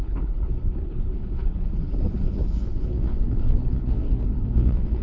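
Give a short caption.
Loud, steady rumble of a bulk carrier ploughing through a rough sea, heaviest in the low end, with scattered knocks and rattles.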